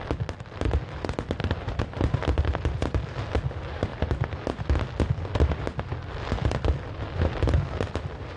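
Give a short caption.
Fireworks display.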